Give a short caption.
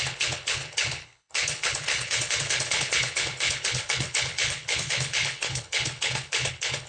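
1957 Smith Corona Silent Super manual typewriter being typed on in fast, steady runs of key clacks.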